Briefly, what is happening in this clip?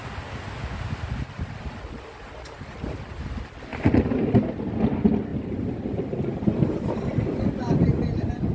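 Rain falling in a windstorm: a steady rain hiss.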